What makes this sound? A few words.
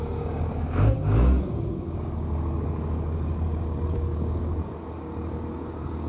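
truck engine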